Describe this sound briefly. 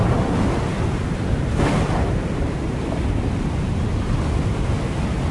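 Steady rushing noise of a stormy sea and wind.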